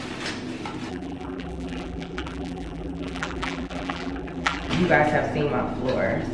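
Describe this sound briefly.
Plastic and paper packaging rustling and crinkling while things are unwrapped, with scattered clinks and knocks of dishes and kitchenware.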